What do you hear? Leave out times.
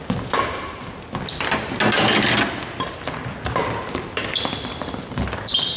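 Badminton being played on a wooden hall floor: sharp racket-on-shuttlecock hits and footsteps, with several short, high-pitched shoe squeaks on the court.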